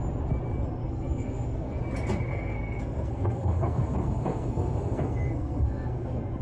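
City bus running, heard from inside the cabin: a steady low rumble of engine and road, with body rattles and a few sharp knocks, the loudest a little past the middle.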